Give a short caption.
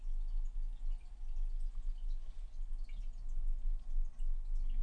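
Small lure-drying rotisserie motor running with a steady low hum as it slowly turns lure heads whose epoxy coat is curing, with faint scattered ticks.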